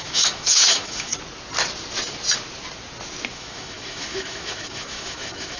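Paper being handled on a craft cutting mat: a short rustle of a paper sheet sliding and rubbing about half a second in, then a couple of light clicks as a plastic glue bottle is picked up, and mostly quiet after.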